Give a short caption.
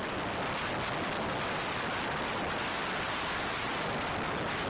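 Loud, steady rush of wind over the microphone of a camera on a moving motorcycle at road speed, covering the engine and tyre noise.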